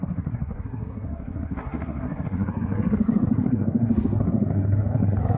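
Attack helicopter flying low, its rotors beating in a fast, even thud that grows louder about two and a half seconds in as it comes closer.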